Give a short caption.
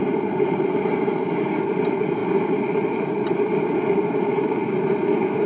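Gas forge burner running with a steady rushing noise.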